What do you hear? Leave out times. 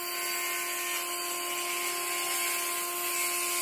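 Table saw on a combination woodworking machine running while its blade cuts a series of notches across a glued-up block of wooden strips fed along the fence. A steady motor whine with a hiss of cutting, shifting in pitch abruptly a few times, with two brief dropouts.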